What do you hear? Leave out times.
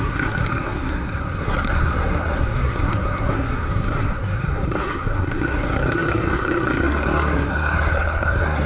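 A KTM dirt bike's engine running as it rides a rough dirt trail, its note rising and falling with the throttle, with the bike clattering over the ground.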